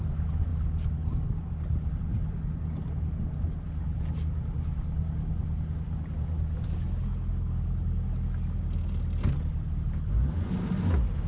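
Small fishing boat's engine idling steadily as the boat eases along a dock, with a brief dip and recovery in engine pitch near the end and a few faint knocks.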